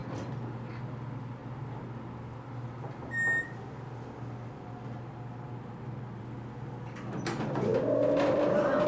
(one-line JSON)
{"title": "Library of Congress, Jefferson Bldg", "date": "2010-11-04 16:34:00", "description": "Taking the elevator from the basement tunnel to the main reading room in the Library of Congress - Jefferson Building.", "latitude": "38.89", "longitude": "-77.00", "altitude": "27", "timezone": "America/New_York"}